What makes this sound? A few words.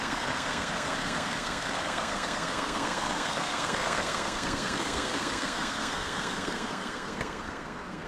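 stream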